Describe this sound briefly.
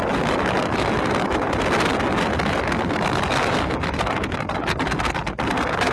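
Strong wind buffeting a phone's microphone.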